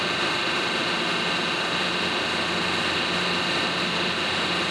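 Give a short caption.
Electric motor driving the lifting platform of a direct-cooling block ice machine, running with a steady mechanical whine.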